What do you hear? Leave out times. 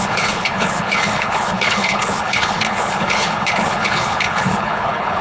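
Sewer inspection camera push cable being fed down the drain line.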